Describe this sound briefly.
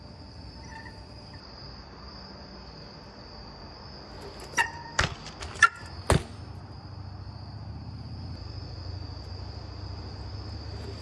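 Steady high-pitched chirring of insects over a low outdoor rumble.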